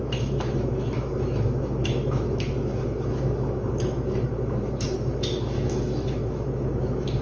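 A person chewing food: wet smacking and clicking mouth sounds, short and irregular, over a steady low hum.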